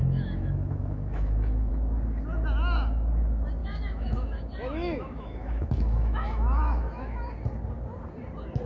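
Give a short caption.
A motor vehicle's engine passes close by.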